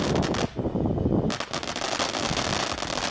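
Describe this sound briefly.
TNT Galactic Revolt fireworks fountain spraying sparks with dense crackling.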